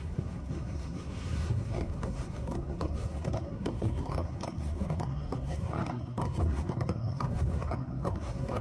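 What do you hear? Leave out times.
Gloved hand and a rag rubbing and scraping on a new spin-on oil filter as it is hand-tightened the last three-quarter turn past snug, with scattered small clicks.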